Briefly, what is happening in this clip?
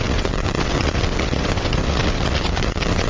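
Wind rushing over a GoPro's microphone on a mountain bike descending a dirt singletrack fast, with the bike rattling over the trail: a loud, steady rush heavy in the low end, full of small knocks.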